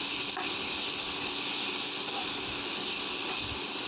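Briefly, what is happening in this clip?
Green chillies frying in a pan with a steady sizzle while a spatula stirs them.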